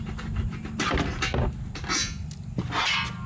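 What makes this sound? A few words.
car parts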